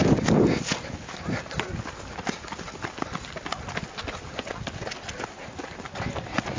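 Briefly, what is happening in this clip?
Two people running on pavement and paving slabs: quick, uneven footfalls keep coming.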